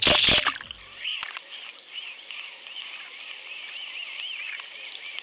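An underwater fishing camera splashing into the sea: about a second of splashing and sloshing, then muffled underwater hiss with a faint high wavering whine as it hangs on the line below the surface.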